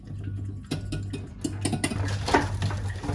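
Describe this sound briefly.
A utensil clicking and scraping against a ceramic bowl as raw egg is beaten by hand.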